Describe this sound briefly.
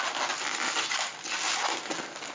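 Inflated latex 260 twisting balloons rubbing and crackling against each other and the fingers as they are twisted into pinch twists. An uneven run of scratchy rubs and sharp crackles.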